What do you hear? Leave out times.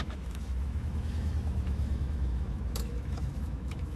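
Classic 1966 Ford car running on the road, heard from inside the cabin as a steady low engine and road drone.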